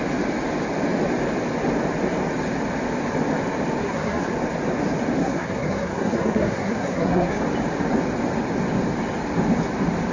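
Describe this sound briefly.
Moscow metro 81-765 'Moskva' train running at speed, heard from inside the car: steady running noise of wheels on rail.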